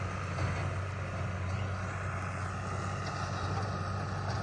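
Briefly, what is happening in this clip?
John Deere tractor's engine running steadily under load while bush hogging, with the rotary cutter's rushing noise over the engine hum.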